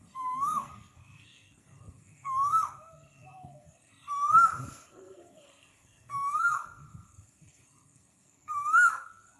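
Asian koel calling: five loud rising whistled notes about two seconds apart, the later ones slightly higher than the first.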